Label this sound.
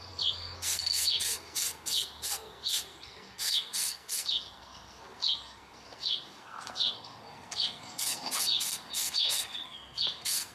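spray can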